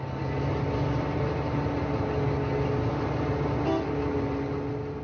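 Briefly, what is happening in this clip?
Diesel engines of Cat 785C mining haul trucks running as the trucks drive by.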